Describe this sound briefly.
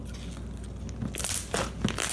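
Slime being squished, poked and stretched by hand, making a run of sharp, irregular sticky pops and clicks in clusters.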